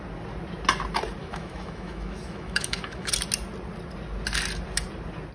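Small household items being handled and moved on a tabletop: a few light clicks and crinkly rustles, cutting off abruptly near the end.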